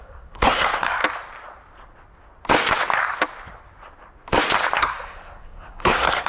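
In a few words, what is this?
gunshot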